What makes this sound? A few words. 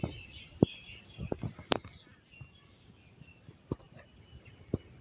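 bird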